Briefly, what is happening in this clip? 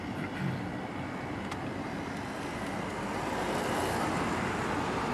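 Steady road and traffic noise of a moving car, heard from inside the cabin as it drives along a main road.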